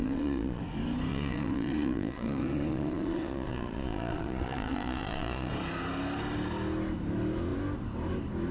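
Pickup truck engine revving hard through a burnout, its pitch rising and falling over and over.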